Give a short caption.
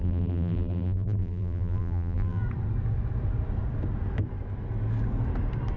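Cabin of a moving car with a window down: a steady low rumble of engine and road.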